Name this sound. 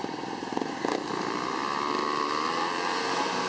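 vehicle engines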